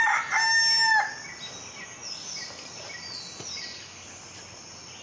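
A rooster crowing once, its long held final note ending about a second in. After it, a steady high-pitched insect trill and faint bird chirps.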